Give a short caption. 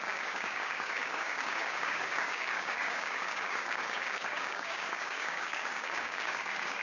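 Audience applauding steadily, a dense, even clapping that holds throughout.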